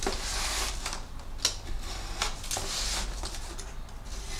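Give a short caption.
Cardboard shipping box being opened by hand: the tape is slit, the flaps are pulled open and the contents are shifted, giving scattered scrapes, rustles and sharp knocks.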